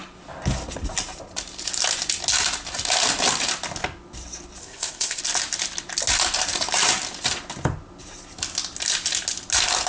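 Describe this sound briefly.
Baseball card pack wrappers crinkling and tearing open, with the cards handled and flicked through in irregular rustles and light clicks.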